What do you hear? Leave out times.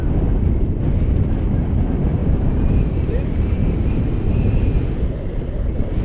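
Wind buffeting the camera's microphone during a tandem paraglider flight.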